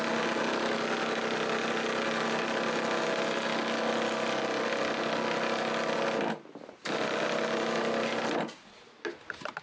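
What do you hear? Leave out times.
Ryobi battery-powered pump sprayer's motor running steadily while pre-spray is sprayed onto carpet.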